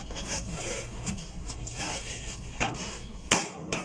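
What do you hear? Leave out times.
Footsteps scuffing along a bus aisle floor.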